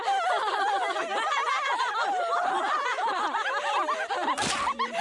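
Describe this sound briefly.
Several women laughing and shrieking together, their voices overlapping without a break.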